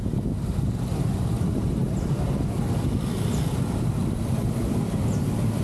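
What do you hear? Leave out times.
Car driving through town traffic: a steady low road and engine rumble, with a few faint, brief pitched sounds above it.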